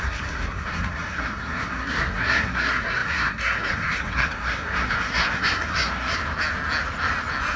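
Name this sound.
duck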